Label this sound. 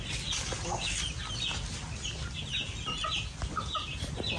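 chicken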